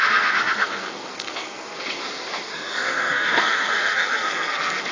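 Warmblood horse whinnying twice: a quavering call about a second long at the start, then a longer one of about two seconds beginning around two and a half seconds in.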